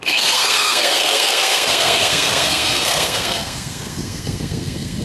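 Electric drill with a step bit spinning up and cutting into a metal headlight bracket to open up a hole. It starts about a quarter second in with a brief rise in pitch and runs loud for about three seconds, then the sound turns duller and lower.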